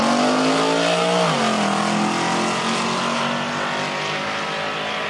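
Ford Mustang drag cars accelerating at full throttle down the strip. The engine note climbs, drops sharply at an upshift about a second in, then climbs again as the sound slowly fades.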